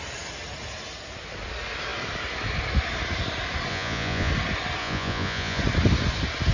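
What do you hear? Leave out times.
LNER Peppercorn A1 three-cylinder Pacific steam locomotive 60163 Tornado passing through at speed with its train: a loud, continuous rushing of exhaust steam and wheels.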